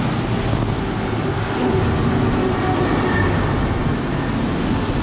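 Road traffic on a rain-soaked street: a steady rush of car tyres and engines on wet tarmac.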